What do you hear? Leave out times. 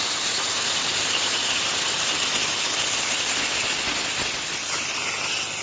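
CNC plasma cutter torch cutting 3/16-inch steel plate: a loud, steady hiss with a steady hum underneath.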